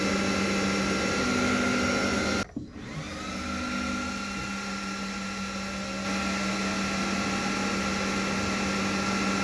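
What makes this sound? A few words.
laser cutter fan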